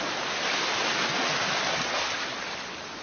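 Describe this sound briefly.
Ocean surf.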